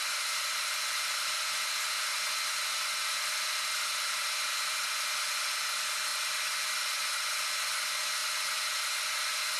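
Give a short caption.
Metal lathe driving a long boring bar through a pivot bore in an old excavator arm, boring out the bore with coolant running: a steady machining sound with a few held whining tones.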